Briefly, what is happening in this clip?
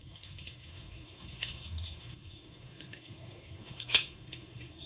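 Hand-held wooden idiyappam press being squeezed to force rice-flour dough through its small-holed die, giving irregular clicks.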